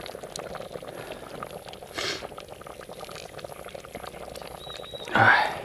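Thick soup bubbling in a cauldron over a campfire, with a steady patter of small pops. A brief louder vocal sound about five seconds in.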